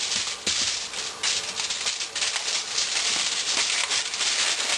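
Reynolds Wrap aluminium foil crinkling and crackling continuously as it is folded and crimped by hand around a potato.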